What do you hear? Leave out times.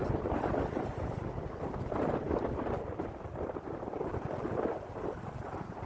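Steady wind buffeting the microphone over the low running noise of a vehicle moving along a road.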